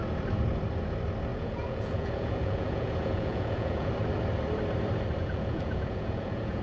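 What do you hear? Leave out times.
City bus under way, heard from inside the passenger cabin.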